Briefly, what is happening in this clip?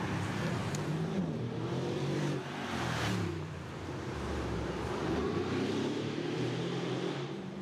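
Mercedes G63 AMG's V8 engine revving and accelerating away, its pitch climbing and dropping through the gears. Later it settles into a steady engine drone with small rises and falls.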